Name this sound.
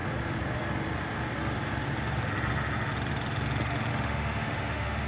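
sheep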